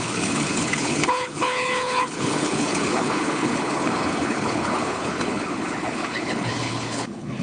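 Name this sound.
train horn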